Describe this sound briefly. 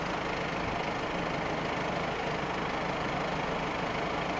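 A 2013 Audi A3's engine idling steadily, with an even hiss over it.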